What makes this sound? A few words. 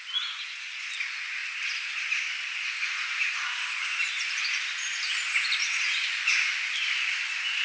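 animal calls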